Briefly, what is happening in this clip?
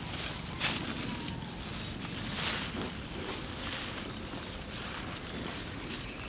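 Steady high-pitched insect chorus, with faint footsteps in the grass.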